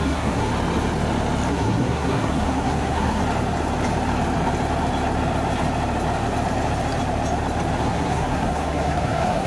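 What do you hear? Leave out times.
80 hp Deutz-Fahr Agrolux 80 tractor running steadily under load while its PTO drives a rotary tiller through the soil.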